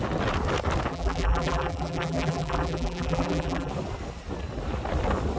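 Loud wind buffeting the microphone in irregular gusts, with a heavy low rumble underneath.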